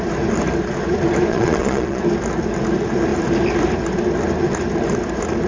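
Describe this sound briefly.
Track bike riding at racing speed: a steady whir of tyres and chain, with wind rushing over the microphone.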